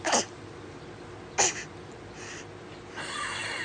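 A baby makes two short sounds that drop in pitch, about a second and a half apart, then a longer breathy noise near the end, while sucking on a cold popsicle.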